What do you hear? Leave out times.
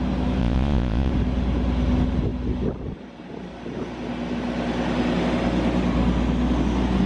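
The Caterpillar C9 inline-six diesel engine of an Atlas Copco ROC F9CR crawler drill rig, running steadily.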